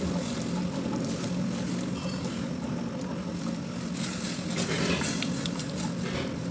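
Sugar syrup boiling in a steel pot while a silicone spatula stirs and scrapes it, with a few light scrapes a few seconds in, over a steady low drone.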